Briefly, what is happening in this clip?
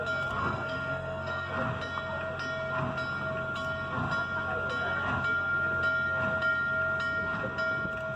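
Norfolk & Western J-class 4-8-4 steam locomotive No. 611 under steam and moving slowly. A steady whine runs throughout over hissing steam and irregular puffs.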